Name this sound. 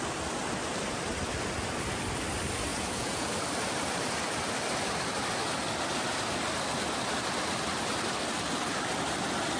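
stream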